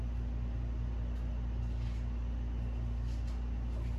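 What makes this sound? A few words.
phone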